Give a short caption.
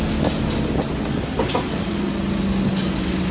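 Interior sound of a Scania OmniCity single-deck bus under way.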